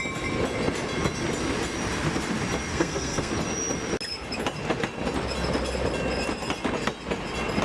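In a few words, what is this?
train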